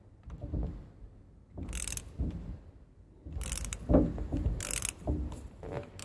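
Socket wrench ratchet clicking in four short bursts as it is swung back between pulls, loosening stiff bolts on a hydraulic cylinder, with low metal knocks in between.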